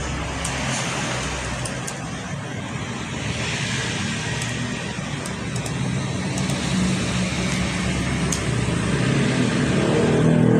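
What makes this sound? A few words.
vehicle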